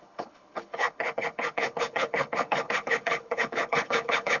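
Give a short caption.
A knife paring a small block of hardwood with light, scattered scraping cuts.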